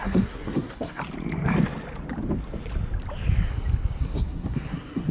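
Small boat being rowed with oars: the oars dip and splash and knock in their oarlocks at irregular moments, with wind rumbling on the microphone.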